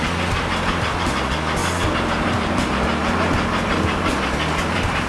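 American Flyer S-gauge toy train running along the track toward the crossing: a steady rumble and clatter over a low hum.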